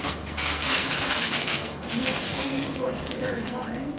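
Plastic piping bag crinkling and rustling as it is handled. The sound is loudest in the first two seconds, with fainter rustles after.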